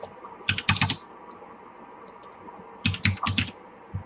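Keystrokes on a computer keyboard in two short bursts of quick clicks, about a second in and again about three seconds in.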